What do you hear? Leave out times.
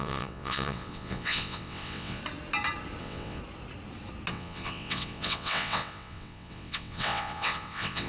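Scattered metallic clicks, knocks and clinks of LED display cabinet hardware being handled, as a stacking bracket and pole clamp are fitted.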